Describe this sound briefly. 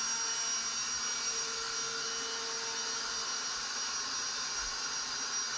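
Electric plunge router running at a steady high whine, its bit cutting through a foam surfboard blank as it is pushed along a profiling jig to shape the deck.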